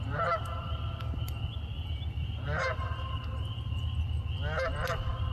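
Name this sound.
goose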